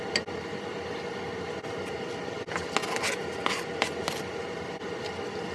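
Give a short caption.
Chopped vegetables scraped off a plastic cutting board into a pot.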